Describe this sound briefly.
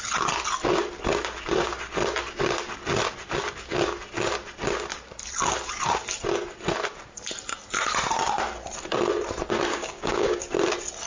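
A person chewing hard clear ice.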